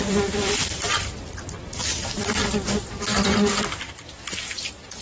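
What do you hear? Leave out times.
Flying insect buzzing in three separate passes.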